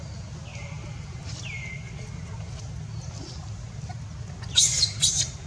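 Animal calls: short falling whistle-like calls repeated about once a second, then two loud, shrill calls in quick succession about four and a half seconds in, over a steady low rumble.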